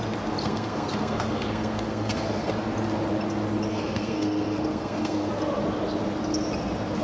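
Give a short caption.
Football being kicked and bouncing on a hard outdoor court, heard as scattered sharp knocks over a steady low hum.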